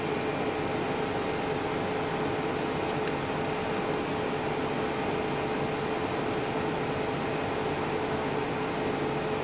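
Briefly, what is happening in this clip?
Steady machinery hum and hiss with a constant mid-pitched tone, unchanging throughout.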